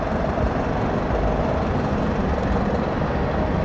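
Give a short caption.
Diesel engine of a Mercedes-Benz rigid recovery truck running as it pulls slowly past at low speed, a steady low rumble with the engines of queued trucks behind it.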